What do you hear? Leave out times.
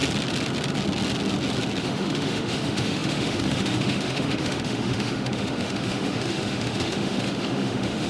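Heavy rain hitting a car's windshield and body, heard from inside the moving car, over a steady low hum of the car running on the wet road. A few sharp single taps stand out.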